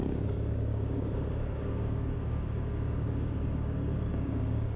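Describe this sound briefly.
A motor vehicle driving at a steady speed, its engine running with a low, even drone and road noise underneath.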